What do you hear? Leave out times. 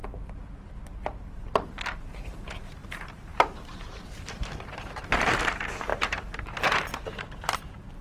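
A large sheet of paper being pulled down from a whiteboard and handled: rustling and crinkling.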